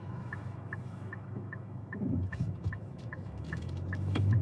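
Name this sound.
car turn signal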